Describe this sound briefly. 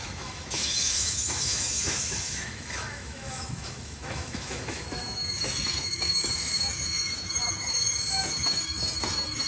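Freight train of covered hopper wagons rolling past close by, the wheels squealing in high thin tones that come and go, over a steady rumble with repeated clacks from the rail joints.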